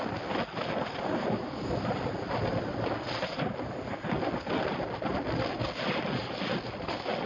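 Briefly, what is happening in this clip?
Wind buffeting the microphone while riding a bicycle.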